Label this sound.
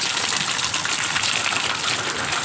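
hose spray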